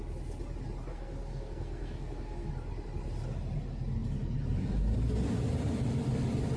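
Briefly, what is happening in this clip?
Volvo EC210 excavator's diesel engine running steadily as the machine travels, heard from the cab.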